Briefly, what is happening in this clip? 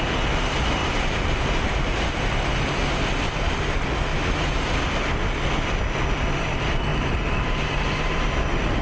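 Radio-control model airplane's motor and propeller running steadily, heard loud and close from the camera mounted on the plane.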